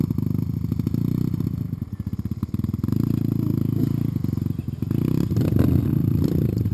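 Enduro dirt bike engine running at low revs, the throttle eased off about two seconds in, then picking up again, with scattered knocks and rattles.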